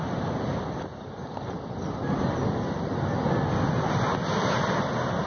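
Volcanic gas jetting out of a newly opened Kilauea fissure with a steady rushing roar, its flames like a blowtorch; the roar swells from about one and a half seconds in.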